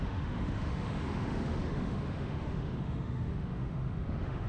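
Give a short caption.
Steady low rumble of street traffic.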